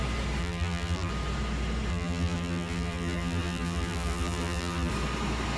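Flatbed tow truck's engine idling with a steady low hum.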